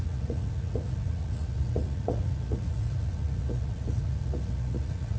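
Dry-erase marker writing on a whiteboard: a string of short, irregular strokes as figures are written, over a steady low hum.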